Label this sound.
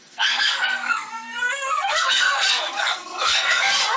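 dog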